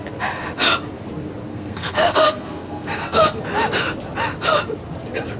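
A distressed woman's short, breathy gasps and whimpering cries, about half a dozen of them, each under half a second.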